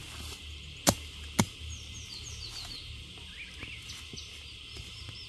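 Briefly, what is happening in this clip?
Rustling of dry leaf litter.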